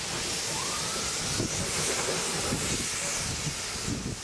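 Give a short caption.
Lancashire & Yorkshire Railway Barton Wright 0-6-0 steam locomotive working a train of vintage carriages away from the platform: a steady hiss of steam over the rumble of wheels on the rails.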